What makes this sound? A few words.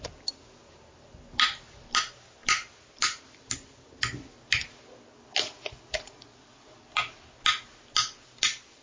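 makeup packaging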